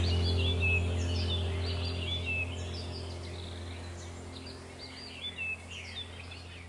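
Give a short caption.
Birds chirping in quick, repeated short calls over a steady low hum, the whole gradually fading out.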